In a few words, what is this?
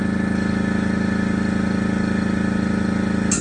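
air compressor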